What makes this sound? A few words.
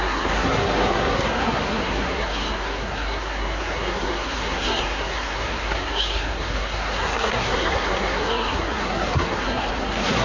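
waves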